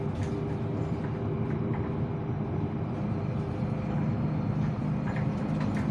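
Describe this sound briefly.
Inside a moving articulated city bus: steady drivetrain hum and road noise.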